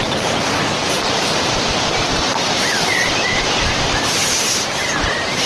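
Steady, loud outdoor background noise with a few short bird chirps, and one sharp click a little before halfway.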